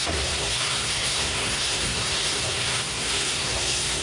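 Shrimp and vegetables sizzling steadily in a frying pan over a gas flame while the pan is tossed, with one sharp knock just after the start.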